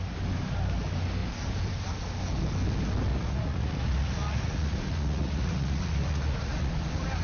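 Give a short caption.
Sportfishing boat's engines running loud and steady, with water churning in the wake.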